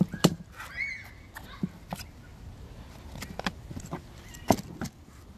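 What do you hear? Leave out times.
A fabric rolling tool bag being handled, giving scattered knocks and clicks from its lid and pockets.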